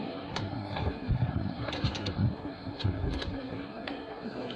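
Screwdriver and metal parts clicking and tapping inside a Singer 834 sewing machine as a part is worked loose and taken out: scattered small irregular ticks.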